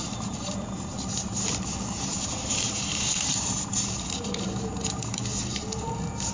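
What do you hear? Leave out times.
A square sheet of origami paper being folded by hand, corners brought to the centre and creased flat, with rustling and crinkling of the paper that comes and goes.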